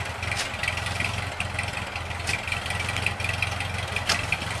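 1948 Ford 8N tractor's four-cylinder engine idling steadily, with three sharp knocks from a shovel digging around the stump.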